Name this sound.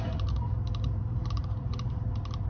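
nail tapping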